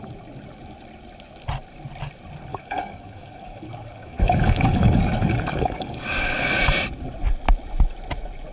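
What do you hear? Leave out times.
Scuba breathing through a regulator underwater.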